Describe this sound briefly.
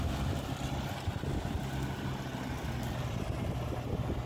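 Farm tractor's diesel engine running steadily as it pulls a rotary mower through tall grass.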